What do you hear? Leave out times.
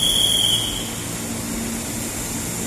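JR East 203 series electric commuter train rolling slowly into the platform with a steady low rumble.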